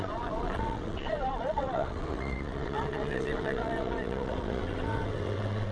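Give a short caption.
Truck engine running at a steady low hum.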